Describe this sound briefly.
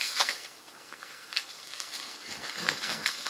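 Rustling and knocking of groceries and their plastic packaging being handled.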